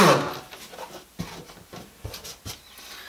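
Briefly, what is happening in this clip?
Cordless drill driving screws through a wooden support strip into the wall in short bursts.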